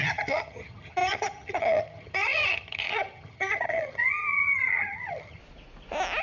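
A baby crying and babbling in a series of short, high-pitched cries with sliding pitch, broken by brief pauses.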